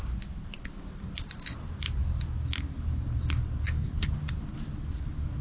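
Pliers cutting and working a plastic push-in cable connector: a string of sharp, irregular clicks and snips over a low rustle of handling.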